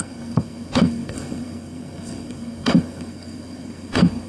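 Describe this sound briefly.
Clicking and typing on a computer keyboard.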